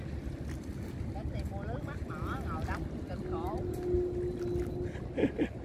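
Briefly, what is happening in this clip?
Wind noise on the microphone over water splashing and washing around a small wooden boat being paddled across a river.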